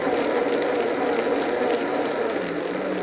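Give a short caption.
Countertop blender motor running steadily, puréeing a thick sauce of rehydrated ancho chilies, chicken stock and cherry jam.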